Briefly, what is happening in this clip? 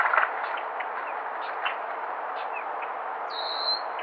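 Small birds chirping: short high notes.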